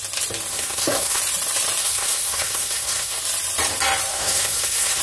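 Chopped fresh coriander leaves hitting hot oil in a kadhai of green chillies and curry leaves set off a dense sizzle. The water in the leaves is boiling off in the oil. A perforated skimmer stirring the tempering adds a few light knocks against the pan.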